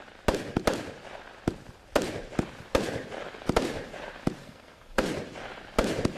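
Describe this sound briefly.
A 209-shot Category 2 firework barrage cake firing a rapid, uneven string of shots, each a sharp bang with a short decaying tail.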